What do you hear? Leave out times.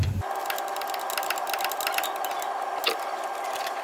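Ratchet spanner clicking in quick, irregular runs as a suspension nut is tightened, over a steady faint hum.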